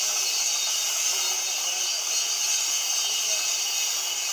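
CNC cutting torch burning through thick steel plate: a loud, steady hiss of the cutting jet.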